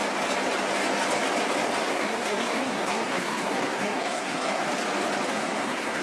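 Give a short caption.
N gauge model freight train of wagons rolling past on the track.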